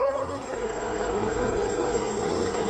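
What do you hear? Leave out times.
FPV quadcopter's electric motors and propellers whining at a fairly steady pitch, heard through the drone's onboard camera.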